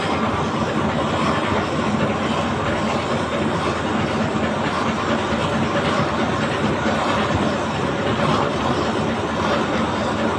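Hand milking: streams of milk squirting into a froth-filled steel jug and bucket, a steady foamy hiss.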